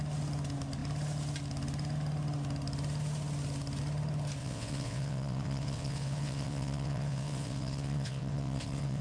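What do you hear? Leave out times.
Homemade leaf vacuum on a Wheel Horse garden tractor running steadily: a loud, even engine drone with rushing air as raked leaves are sucked into its intake hose, and brief rattles now and then.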